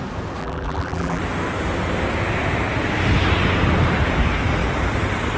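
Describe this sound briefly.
Steady rush of a shallow, fast river running over gravel bars.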